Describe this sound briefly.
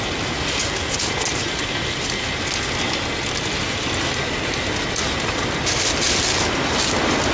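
Snow melting and settling in a metal camping kettle: faint scattered ticks and crackles over a steady low hiss.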